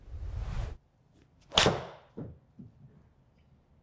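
A whoosh swells over the first second and cuts off abruptly. About a second later comes one sharp crack of a Titleist T150 iron striking a golf ball in an indoor hitting bay, the loudest sound here, followed by a couple of softer knocks.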